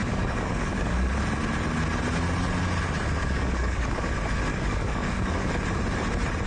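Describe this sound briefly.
Gasoline car engine idling steadily.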